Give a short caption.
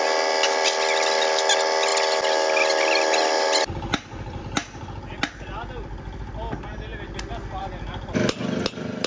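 Hand work on a truck differential.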